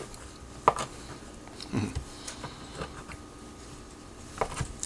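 Kitchen knife cutting through a block of Velveeta cheese and knocking on a wooden cutting board: a few sharp knocks spaced about a second apart, a quiet stretch, then two quick knocks near the end.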